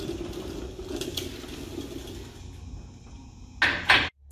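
Garage work under a Jeep Gladiator: a faint steady rumble of a mechanic's creeper rolling on the floor and light mechanical clicks of a ratchet, then two sharp knocks about four seconds in. Right at the end the truck's engine is idling with a low steady hum.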